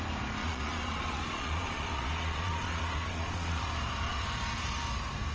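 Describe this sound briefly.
Steady low rumble of race-car engines in a dirt-track pit area, with indistinct voices mixed in.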